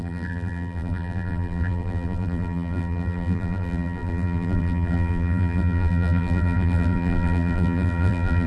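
Several Norfolk Southern diesel locomotives running light, with a low engine rumble and wheels clicking over the rails, growing steadily louder as they pass. Steady high tones run above the rumble.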